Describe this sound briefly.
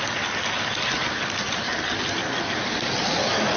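G scale model train running on its track.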